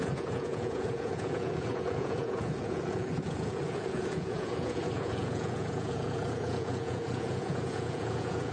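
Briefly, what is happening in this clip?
John Deere tractor's diesel engine running at an even, steady speed while driving, heard from the driver's seat.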